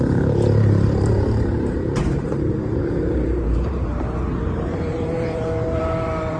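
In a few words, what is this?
traffic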